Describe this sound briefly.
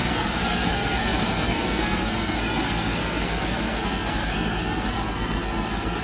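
Diesel tractor engine running steadily while it pulls a trolley loaded with earth.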